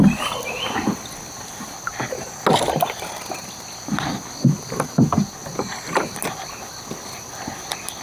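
Irregular knocks and splashing from a small boat on a fast river, with one sharp knock about two and a half seconds in. A steady high insect drone runs underneath.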